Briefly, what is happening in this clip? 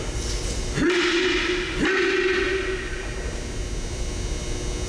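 Aikido test in a hall.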